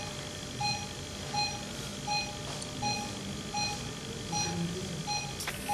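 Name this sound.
patient monitor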